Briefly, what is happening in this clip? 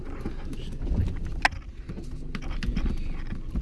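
Boat engine idling with a steady low hum.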